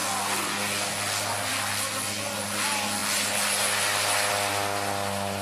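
Pacific Aerospace PAC 750XL's Pratt & Whitney Canada PT6A turboprop at takeoff power during the takeoff run: a loud, steady propeller drone with a high turbine whine above it.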